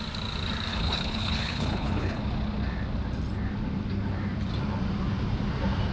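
Steady low rumble of a motor vehicle running on the road, with a faint high whine in the first two seconds.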